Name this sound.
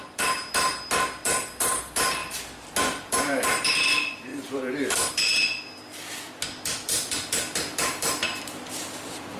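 hammer on anvil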